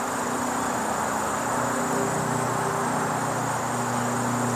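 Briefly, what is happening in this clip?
Crickets trilling steadily in a thin high-pitched tone over a low background rumble.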